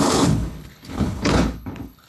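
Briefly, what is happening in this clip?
Hoover front-loading washing machine filling for its prewash.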